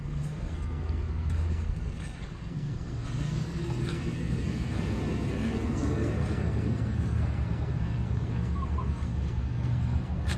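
A steady low mechanical hum, with a few sharp clicks near the end.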